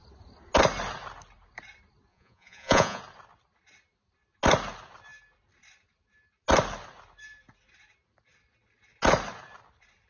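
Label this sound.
pistol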